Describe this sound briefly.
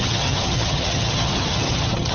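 Heavy rain falling on a car's roof and windshield, heard from inside the cabin, over the low steady rumble of the car driving on a wet road.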